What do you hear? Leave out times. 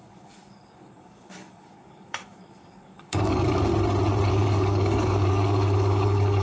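Clatter of the steel jar being fitted onto a Philips mixer grinder.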